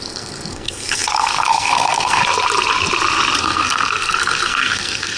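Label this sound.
pouring water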